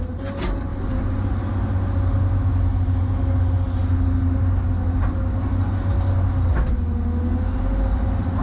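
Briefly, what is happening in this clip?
Kobelco excavator heard from inside its cab: the diesel engine running under load with a steady hydraulic whine that shifts slightly in pitch as the boom and bucket work. A few clanks are heard.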